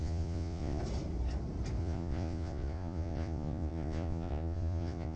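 Calico Mine Ride ore-car train rolling along its track: a steady low rumble with scattered clicks and clacks from the wheels.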